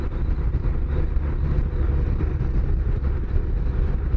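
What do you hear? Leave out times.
Kawasaki GTR1400 inline-four engine running steadily at cruising speed, heard from the rider's position under a constant rush of wind and road noise.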